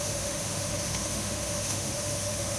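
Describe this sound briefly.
Sliced beef and onions sizzling and simmering in a pan, with a few soft scrapes of a wooden spatula and a steady hum underneath.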